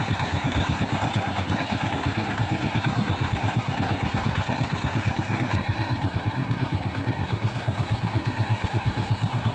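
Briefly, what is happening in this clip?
Single-cylinder diesel engine of a two-wheel power tiller running steadily with a fast, even thump, working its rotary tines through wet paddy mud.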